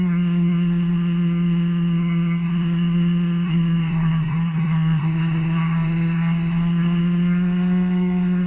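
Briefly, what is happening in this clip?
Suzuki GSR600's inline-four engine under way.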